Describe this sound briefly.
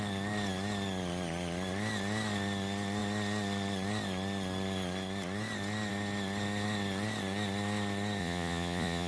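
Small engine of a CY80 mini rotary tiller running at high speed as its eight tines dig through hard, never-tilled soil.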